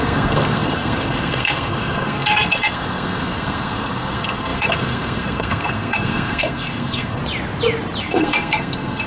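Scattered sharp metal clinks of a steel socket and bar knocking against a car wheel's lug nuts as the socket is fitted. The clinks come singly and in a quick cluster of three or four.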